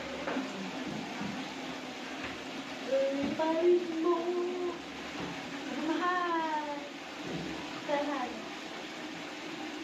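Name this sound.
water tap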